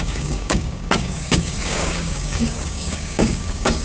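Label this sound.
dirt crushing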